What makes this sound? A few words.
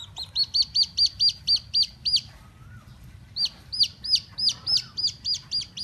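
chick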